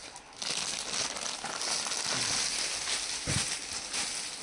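Plastic-wrapped clothing packets crinkling and rustling as they are handled, with a short knock about a second in and a louder thump about three and a half seconds in.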